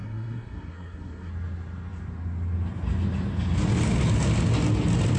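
Cable car cabin in motion: a steady low hum, then a loud rumbling and rattling that builds from about two and a half seconds in and cuts off sharply at the very end.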